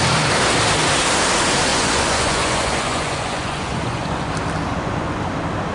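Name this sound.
floodwater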